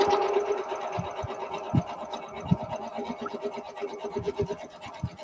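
Electric sewing machine stitching in a fast, even run of needle strokes, loudest at first and quieter from about half a second in, with a few soft thumps along the way.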